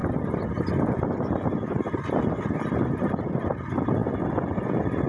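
Steady rumble of a moving vehicle with wind buffeting the microphone, dense and loud throughout.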